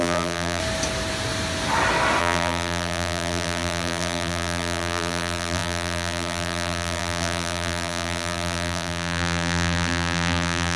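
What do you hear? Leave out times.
Automated sheet-handling system of a Mazak Super Turbo-X510 Mk II laser cutter running: a steady mechanical whine with a fainter higher tone over a low rumble.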